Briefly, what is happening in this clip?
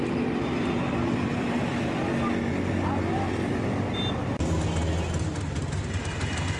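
Street traffic: a vehicle engine running steadily.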